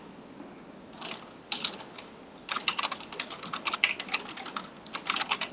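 Computer keyboard typing: a few separate keystrokes about a second in, then a quick run of keystrokes for about three seconds that stops shortly before the end.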